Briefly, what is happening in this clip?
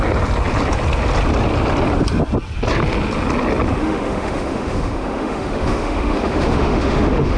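Mountain bike riding fast down a dirt trail: tyres rolling over dirt and gravel under heavy wind rush on the camera microphone, with a few short knocks and rattles from the bike over bumps.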